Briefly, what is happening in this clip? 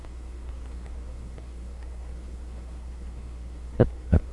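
Steady low hum from an old film print's soundtrack during blank film leader.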